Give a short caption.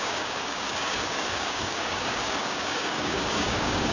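Heavy rain beating steadily on a vehicle's roof and windscreen, heard from inside the cabin as a dense, unbroken hiss.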